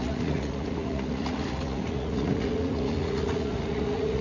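Boat engine running with a steady hum that grows stronger about two seconds in.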